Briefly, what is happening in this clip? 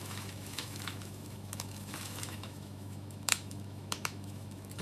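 Dry, varnished soap chips being crushed and crumbled between the hands: a continuous crackling rustle with scattered sharp snaps as pieces break.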